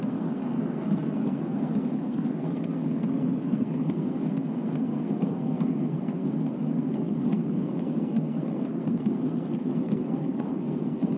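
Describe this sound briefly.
OO-gauge model goods train of vans rolling past on the track: a steady rumble of wheels on rail with light scattered clicks.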